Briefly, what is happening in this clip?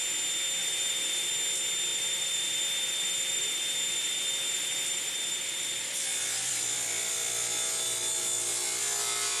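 Table saw running with a crosscut sled.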